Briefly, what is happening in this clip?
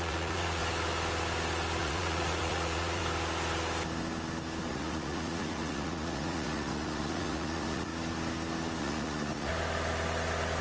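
Cessna 172 floatplane's piston engine and propeller droning steadily in cruise, heard from inside the cabin. The tone of the drone changes abruptly a few times.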